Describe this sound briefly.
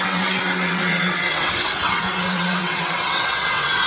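A power tool working a piece in repeated passes.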